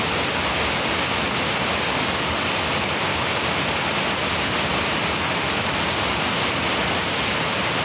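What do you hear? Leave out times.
Creek waterfall cascading over rocks: a loud, steady, unbroken rush of white water.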